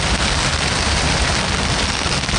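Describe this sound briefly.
Steady rain falling, a continuous even hiss, with a few short high chirping phrases now and then.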